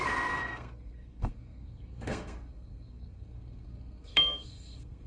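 A noisy whoosh fades out in the first second, followed by a couple of faint clicks. Near the end comes a sharp metallic clink with a brief high ring as a small metal spring and ring hitch is hooked onto a toy tractor.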